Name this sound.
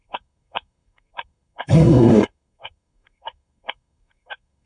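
clock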